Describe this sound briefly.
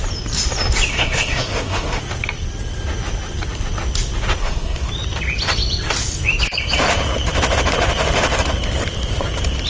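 Outdoor ambience of birds chirping over a steady low rumble.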